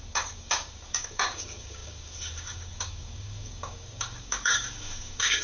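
Metal spoon scraping and tapping thick aloe vera gel out of a small measuring cup: scattered light clicks, with a sharper one near the end, over a faint low hum.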